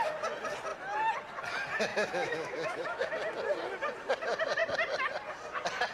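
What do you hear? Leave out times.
A congregation laughing and calling out all at once, many voices overlapping in giggles and chuckles with no clear words.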